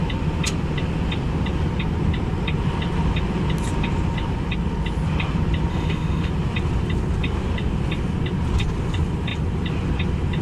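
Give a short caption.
Steady drone of a Renault Magnum truck's diesel engine and road noise, heard from inside the cab while cruising on the motorway, with a faint thin whine held at one pitch.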